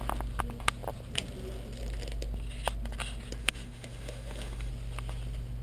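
Room tone of a small tiled restroom: a steady low hum, with scattered small clicks and taps through it. No flush is heard.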